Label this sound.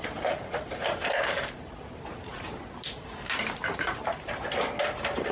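rustling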